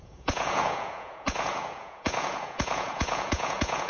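Gunshots from a 9mm Glock 19-pattern pistol built on a 3D-printed PLA Plus frame: eight shots in a string, about a second apart at first, then quickening to about three a second. The pistol fires and cycles every round without a stoppage, the printed frame holding up.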